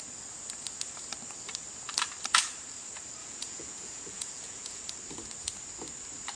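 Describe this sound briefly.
Semi-automatic rifle fired in single shots.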